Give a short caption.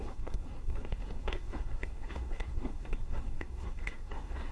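A person chewing a mouthful of untoasted Ghetto Gastro PB&J toaster pastry, with irregular crunching and crackling throughout. The pastry is firm enough that it could use toasting to soften it.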